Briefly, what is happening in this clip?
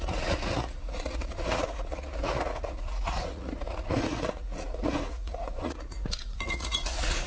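Frosty white ice being bitten and chewed close to a lapel microphone: a dense, irregular run of loud crunches and crackles.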